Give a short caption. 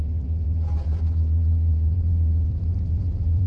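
Bass-boosted, distorted train-horn recording.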